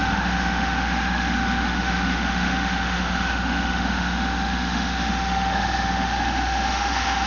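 Fire truck's engine running steadily to drive its water pump: a constant low hum with a steady, unwavering whine above it.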